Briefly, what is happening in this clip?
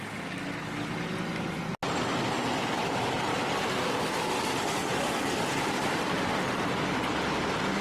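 Cars and pickup trucks driving through standing floodwater, with tyres hissing and throwing spray over the hum of their engines.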